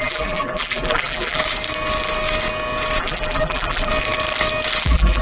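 Strip of small plastic bags of diamond-painting drills crinkling as it is handled and turned over, in irregular crackles, with a low bump near the end.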